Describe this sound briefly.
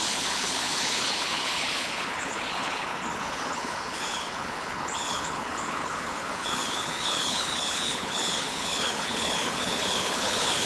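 Norfolk Southern freight train led by GE D9-44CW locomotives, approaching from a distance.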